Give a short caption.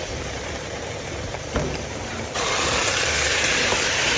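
Chicken masala gravy sizzling in a non-stick pan as chopped fresh fenugreek (methi) leaves are stirred in with a wooden spatula.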